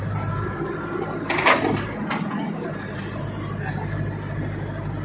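Diesel engine running steadily, with one brief loud clatter about one and a half seconds in.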